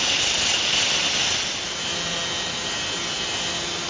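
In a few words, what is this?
angle grinder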